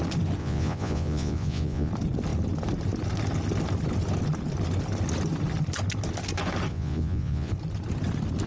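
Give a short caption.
E-bike and towed dog trailer rolling over a rough dirt track: a steady low rumble of tyres on dirt.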